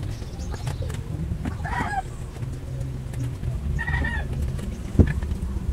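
Two short animal calls about two seconds apart, and one sharp knock about four and a half seconds in, over a low rumble.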